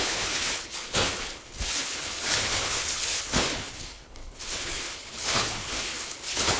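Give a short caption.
Clear plastic bags crinkling and rustling in irregular bursts as shoes wrapped in them are rummaged through and pulled out.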